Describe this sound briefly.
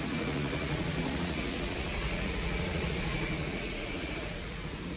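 A corded power tool running steadily as it trims at a door frame, with a steady high whine over the motor.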